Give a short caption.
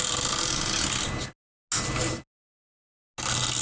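A double-sided tape runner being rolled across paper.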